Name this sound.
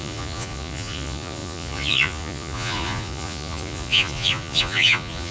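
budgie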